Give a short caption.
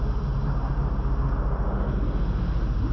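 Sea-Doo jet ski engine running under way, its hum wavering slightly in pitch over a steady rushing noise.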